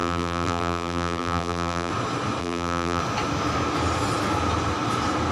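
Tower crane machinery running, heard inside the operator's cab: a steady drone with a constant whine over a low hum, as the crane is worked from the joystick controls.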